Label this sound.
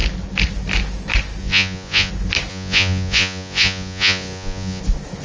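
foot massage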